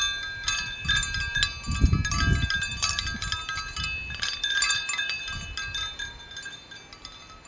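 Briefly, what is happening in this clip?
Hard drive platter wind chime swinging in the breeze.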